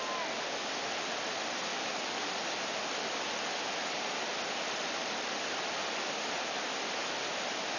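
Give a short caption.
Loud, steady rush of white-water river rapids, an even wash of churning water that does not change.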